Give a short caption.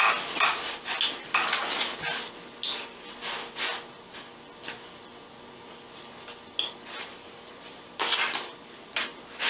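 Close-up eating sounds: a string of short clicks, crackles and smacks as food is handled on a plate and a lemon pepper chicken wing is pulled apart and chewed.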